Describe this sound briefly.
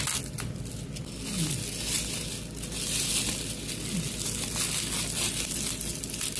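Bubble wrap crinkling and rustling as hands unwrap a Beyblade spinning top.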